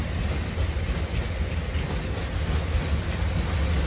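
Freight train of steel hopper wagons rolling past with a steady, heavy low rumble. Near the end the steady drone of the diesel locomotives at the rear of the train comes in.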